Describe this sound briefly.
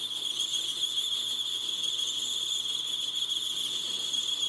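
Metal lathe cutting a small part, with a steady high-pitched squeal from the cutting tool.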